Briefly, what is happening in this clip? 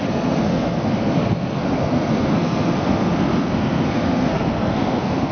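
Rough sea surf breaking and churning on the shore, with wind noise on the microphone; a steady rushing noise.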